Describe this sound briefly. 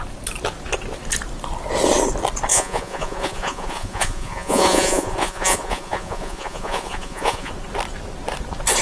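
Close-miked chewing and biting of a spicy stir-fried squid and pork belly dish with glass noodles: many wet, crisp mouth clicks and smacks.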